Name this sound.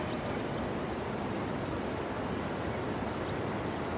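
ambience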